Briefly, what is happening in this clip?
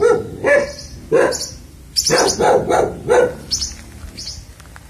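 An animal calling in repeated bouts, each a quick run of several short calls.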